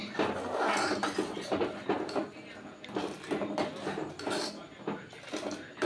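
Metal ladle scraping and clinking against the side of a metal pot of simmering milk, in irregular strokes as the milk is stirred, scooped up and poured back.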